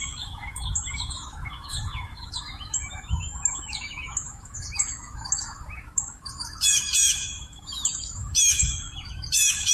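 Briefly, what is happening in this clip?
Songbirds chirping and calling repeatedly with short, high, quick notes.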